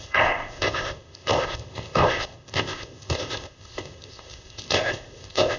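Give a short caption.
Kitchen knife chopping a pile of fresh mint leaves on a wooden cutting board.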